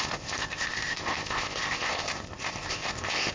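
Paper padded mailer crinkling and rustling as it is handled and opened by hand: a dense run of irregular crackles.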